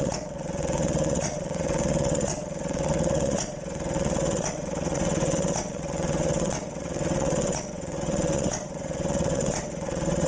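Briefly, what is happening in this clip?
A 1928 Maytag Model 92 single-cylinder two-stroke engine running.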